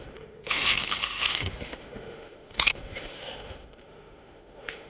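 About a second of rustling and crunching from brush and undergrowth being pushed through. Near the middle comes a single sharp crack, the loudest sound. A few faint snaps follow near the end.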